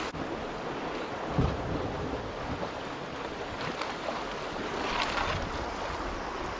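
Shallow river rapid rushing steadily over limestone ledges, with wind buffeting the microphone. A single low thump about one and a half seconds in.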